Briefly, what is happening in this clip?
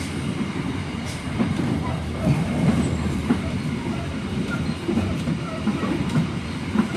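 Kutojaya Selatan passenger train running: a steady low rumble, with a few sharp knocks of the wheels over rail joints.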